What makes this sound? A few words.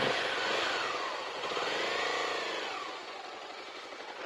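vehicle engine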